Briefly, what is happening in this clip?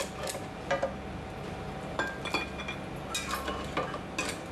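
Chopsticks clicking and clinking against oyster shells, a ceramic plate and a metal pot as boiled oysters in the shell are lifted out and piled up.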